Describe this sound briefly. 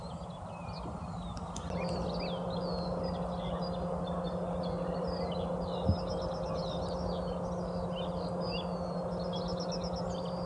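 Many small birds chirping and calling over a steady outdoor background.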